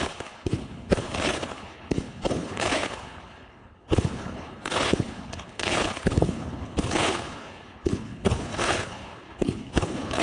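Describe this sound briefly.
A 100-shot consumer firework cake firing in quick succession.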